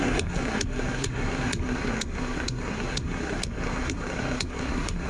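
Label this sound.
hammer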